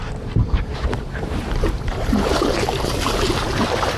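Water splashing and sloshing as a hooked musky thrashes at the surface beside the boat and is brought toward the landing net, louder from about one and a half seconds in.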